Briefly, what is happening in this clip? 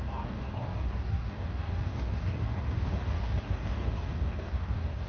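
Freight train cars (boxcars, a tank car, covered hoppers and trailers on flatcars) rolling past: a steady noise of steel wheels running on the rails and the cars rattling.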